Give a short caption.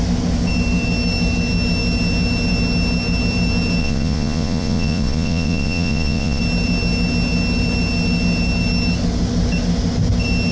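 Multimeter test buzzer beeping as its probes touch diodes on a circuit board.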